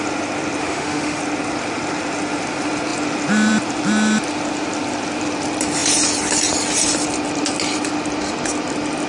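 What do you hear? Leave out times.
Thickening black grape jam boiling and bubbling in a pan, with a ladle stirring and now and then clinking against the pan.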